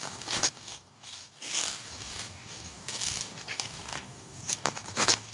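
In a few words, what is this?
leaves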